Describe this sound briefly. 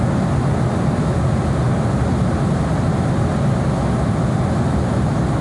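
Jet aircraft sound: a loud, steady low noise of engines with no breaks or changes.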